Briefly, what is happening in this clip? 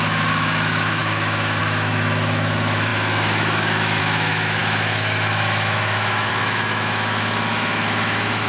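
John Deere 2955 tractor's six-cylinder diesel engine running steadily as the tractor drives slowly.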